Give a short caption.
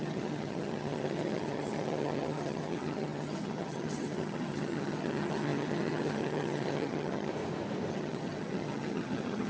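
Freight cars of a manifest train rolling past: a steady rumble of steel wheels on rail, with scattered sharp clacks.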